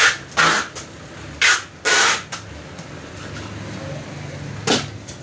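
Packing tape tearing off the roll in four short bursts as a cardboard box is sealed; the last and longest comes about two seconds in. A single sharp knock follows near the end.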